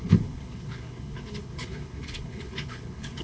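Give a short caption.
Kitchen knife peeling the skin off a breadfruit: a run of short, quick scraping cuts, with a few sharper knocks mixed in.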